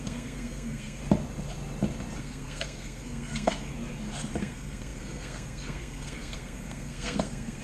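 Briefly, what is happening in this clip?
Hands kneading a stiff honey and powdered-sugar candy paste in a metal bowl: scattered soft clicks and knocks against the bowl.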